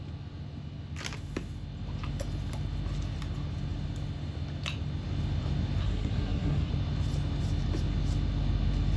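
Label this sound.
room hum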